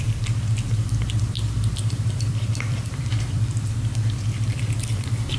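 A cat eating tuna from a plate: quick, irregular small clicks of licking and chewing, over a steady low hum.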